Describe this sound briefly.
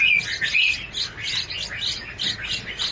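Red-whiskered bulbul nestlings begging at the nest as the parents feed them.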